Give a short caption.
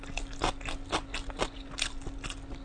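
Close-miked chewing and biting of sushi rolls: many wet mouth clicks and smacks over a steady low hum.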